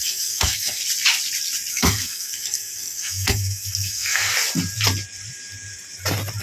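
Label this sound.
shovel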